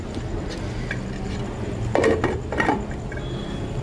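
Glass lid set down on a steel frying pan, clinking against the rim twice between two and three seconds in, with a few lighter ticks before, over a steady low hum.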